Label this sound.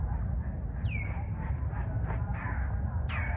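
animal call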